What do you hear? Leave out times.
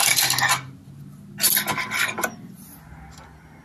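Scattered clicks, scrapes and plastic creaks from hands taking apart a vintage Tonka toy pickup: the brittle plastic interior insert being pulled out and a screwdriver prying at the rusty steel body.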